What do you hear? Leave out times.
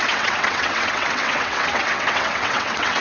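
Large audience applauding steadily: a dense, even clatter of many hands clapping.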